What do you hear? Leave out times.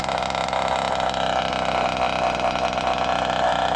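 Zenoah G290RC two-stroke engine on a Goped, fitted with a DDM Racing Dominator expansion pipe, idling steadily at about 4,000 RPM. It is warming up after a cold start.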